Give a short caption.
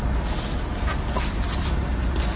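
A few light footsteps in flip-flops and small handling taps over a steady low rumble.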